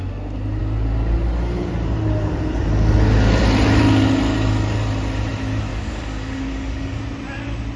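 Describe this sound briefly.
Alexander Dennis Enviro200 single-deck diesel bus passing close by.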